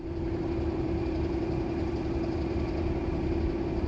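Diesel locomotive engine idling: a steady hum over a low rumble, fading in at the start.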